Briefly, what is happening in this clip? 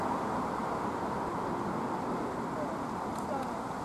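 Steady outdoor background noise, a low rumble and hiss.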